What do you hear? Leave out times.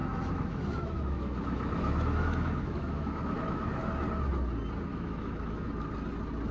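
Tractor engine running steadily as it drives.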